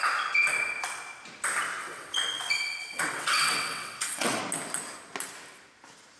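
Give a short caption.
Table tennis rally: the ball clicking off the paddles and bouncing on the table with short ringing pings, in three runs of quick hits with brief pauses between.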